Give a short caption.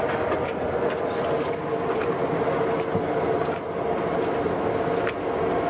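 Steady mechanical hum and rumble, with a few faint light clinks of kitchenware.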